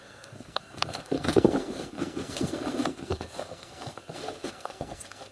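Irregular soft thumps and scuffling of two kittens play-fighting on a blanket-covered bed, starting about a second in.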